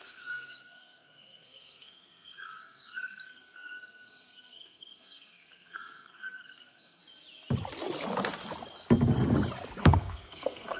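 Rainforest ambience: a steady high insect drone with a few short whistled animal calls that rise and fall. From about seven and a half seconds in, a kayak paddle takes several loud strokes, splashing in the water.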